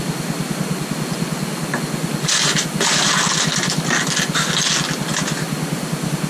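Loose plastic Lego pieces clattering and clicking in a cardboard box as a hand rummages through them, for about three seconds from just before the middle. A steady low hum runs underneath.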